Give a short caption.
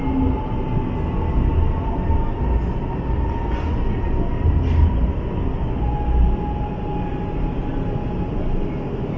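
CSR Zhuzhou light rail train slowing to a stop.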